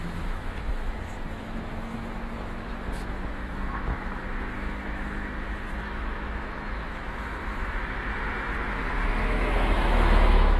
內灣大橋, Hengshan Township - next to the bridge
On the bridge, Traffic sound, stream